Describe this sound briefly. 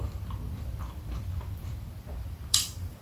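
Close-miked eating: chewing and biting into crispy breaded chicken nuggets, with many small crunches.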